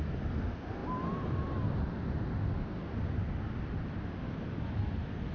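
Wind buffeting the microphone over the steady wash of ocean surf on the beach.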